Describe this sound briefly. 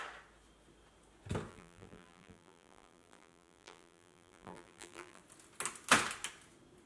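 Electric reciprocating saw running loud and steady as it cuts through the laminate-topped particleboard countertop.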